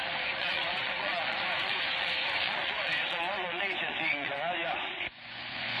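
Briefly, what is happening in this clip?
CB radio receiver audio on 27.025 MHz: a loud wash of static and hiss with garbled, wavering, overlapping voices from distant skip stations, too distorted to make out words.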